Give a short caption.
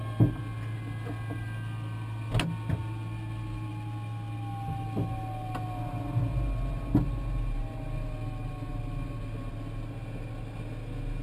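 Jet engine spooling down after shutdown.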